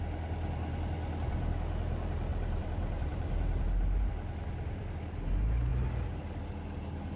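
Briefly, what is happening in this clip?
Heavy diesel engines of earthmoving machinery running at a low rumble, revving up briefly several times.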